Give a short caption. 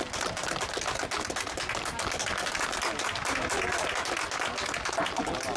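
Applause.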